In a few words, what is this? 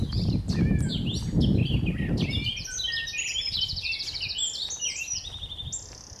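footsteps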